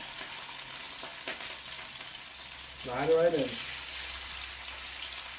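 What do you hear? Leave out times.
Salmon fillets sizzling in hot oil and butter in a skillet as they are laid into the pan one by one: a steady frying hiss.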